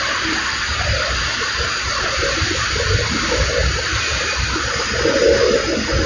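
Alstom Frota E metro train approaching along the platform: a steady hiss of wheels on rail over a low rumble, growing louder near the end as it draws closer.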